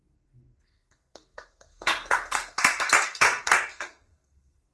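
A small group clapping by hand: a few scattered claps, then about two seconds of brisk applause that stops suddenly.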